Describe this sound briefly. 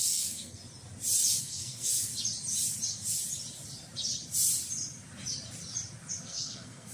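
Small birds chirping.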